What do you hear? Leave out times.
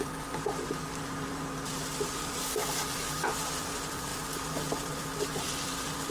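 Eggs and tomato masala sizzling in a nonstick frying pan as a wooden spatula stirs and scrambles them, with scattered clicks of the spatula against the pan.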